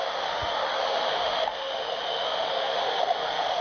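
Steady noise of a busy city street at night, a constant hiss with a faint steady tone in it, and a couple of brief low thumps in the first second and a half.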